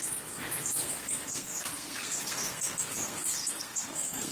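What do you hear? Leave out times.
Hummingbirds at a feeder giving rapid, high-pitched chips and squeaky twittering throughout, over a thin steady high whine.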